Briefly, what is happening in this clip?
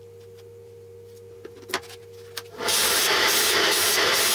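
Electric disc sander running with a steady hum.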